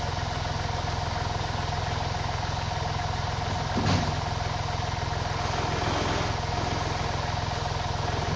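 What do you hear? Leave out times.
1958 Massey Ferguson 35 tractor engine running steadily.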